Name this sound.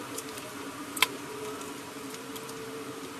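hot glue gun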